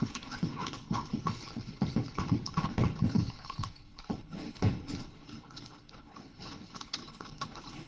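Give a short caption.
Hard plastic parts of a Dyson cleaner head's neck being handled as the rubber bellows hose is pushed into place by hand, with scattered small clicks and scrapes.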